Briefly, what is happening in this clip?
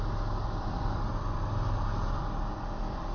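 Steady drone of a single-engine light aircraft's engine and propeller in flight at reduced climb power, heard inside the cockpit.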